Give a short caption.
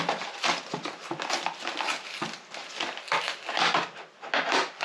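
Product packaging being worked open by hand: irregular crinkling with sharp clicks and snaps as the plastic is pulled and bent.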